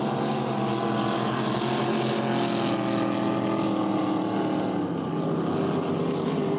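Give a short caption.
Several racing powerboat engines running hard at once, their overlapping pitches rising and falling as the boats run down the course and through the turns.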